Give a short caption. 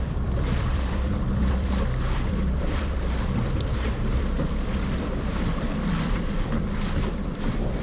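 Personal watercraft's engine running at low speed with a steady low hum, with water splashing against the hull and wind buffeting the microphone.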